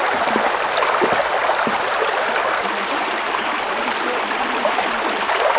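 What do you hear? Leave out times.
Shallow brook flowing over stones and gravel, a steady babbling rush of water.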